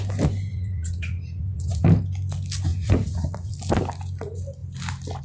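An orange being peeled by hand: a scatter of short snaps and soft tearing as the rind is pulled away, the sharpest snaps about one and a half and three and a half seconds in.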